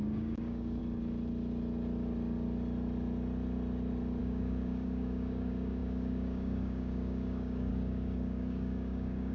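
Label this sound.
engine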